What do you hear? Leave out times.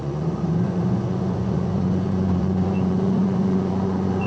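Box truck's engine heard from inside the cab, accelerating from near walking pace. Its pitch climbs and falls back at each gear change.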